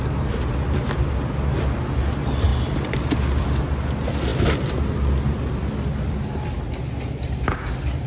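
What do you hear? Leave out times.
Warehouse-store background noise.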